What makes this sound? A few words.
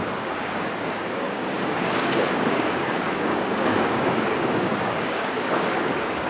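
ocean waves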